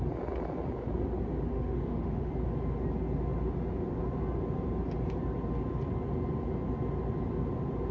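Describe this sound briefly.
Airbus A321neo cabin noise in flight: a steady drone of engines and airflow, with a faint steady whine.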